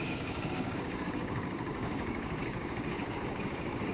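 Small single-cylinder diesel engine running steadily with a rapid, even beat, belt-driving a roller sugarcane juice crusher.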